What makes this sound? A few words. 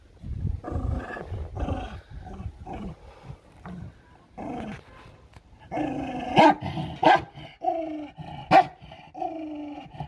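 dog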